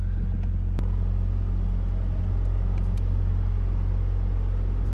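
Steady low hum of an idling engine, with a sharp light click about half a second in and a few faint ticks from battery cables and terminals being handled.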